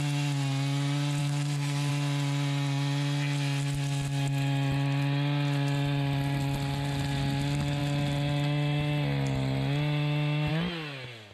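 Echo CS-590 Timberwolf two-stroke chainsaw running at full throttle while cutting through a large log, its engine note holding a steady pitch under load. Near the end the pitch climbs, then the sound fades out.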